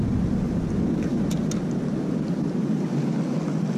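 Steady wind noise on the microphone, with a few sharp clicks about a second in.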